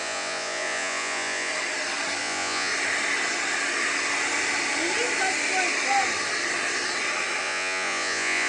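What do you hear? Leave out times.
Handheld hair dryer running steadily, blowing air onto wet acrylic paint on a board.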